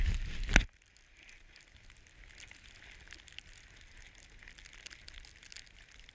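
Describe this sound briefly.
Skis running through fresh powder snow: a steady hiss, with several louder rushing stretches and a few sharp clicks.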